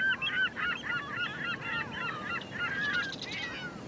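A flock of shore birds calling together, many short, quickly bending calls overlapping one another over a steady low background rush.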